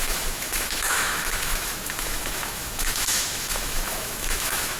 Church of the Virgin of Mercy, Ptujska Gora, Slovenia - walking, water drops